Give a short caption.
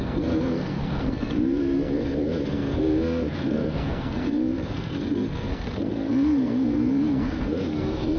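Two-stroke enduro dirt bike engine revving up and falling back over and over as it is ridden through the course, over a steady rushing noise.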